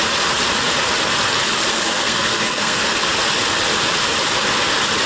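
Steady rushing of water spilling over a small concrete erosion-control (sabo) dam into the stream below, an even hiss without a rhythm, cutting off suddenly near the end.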